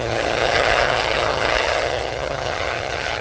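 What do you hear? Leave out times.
Lifeliner 3 air ambulance helicopter, an Airbus H135 with a fenestron tail rotor, hovering low and flying off.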